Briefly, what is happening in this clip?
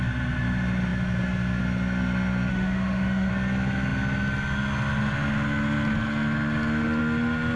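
A Triumph sport motorcycle's engine running hard at high revs, heard from on the bike with wind rush over the microphone. Its pitch shifts and steps with throttle and gear changes early on.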